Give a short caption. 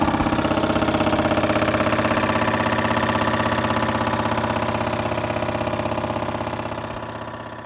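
PM Research No. 2 model steam engine running steadily on compressed air.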